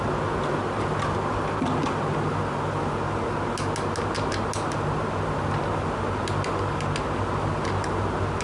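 Small plastic clicks and taps as a pink plastic toy curling iron is picked up and handled, with one thump about two seconds in, over a steady low hum.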